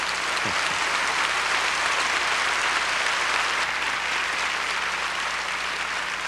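Large audience applauding, the clapping building up at the start, holding steady, then easing off near the end.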